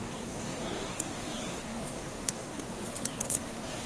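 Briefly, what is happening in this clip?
Dry, papery ground-cherry (ceplukan) husks rustling and crackling as they are peeled off by hand.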